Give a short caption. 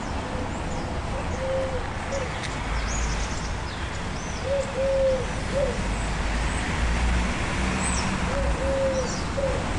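A dove cooing.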